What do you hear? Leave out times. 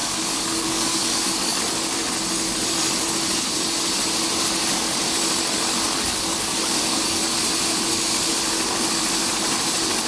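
Turbine helicopter running on the ground with its rotor turning, ready for takeoff: a steady whine over a continuous rushing roar.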